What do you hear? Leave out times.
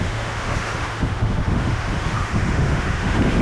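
Wind rumbling on the microphone, with the wash of sea surf.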